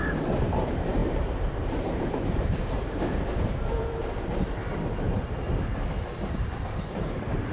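A train running past close by out of sight, a steady rumble of wheels on the rails, with two brief faint high squeal tones partway through.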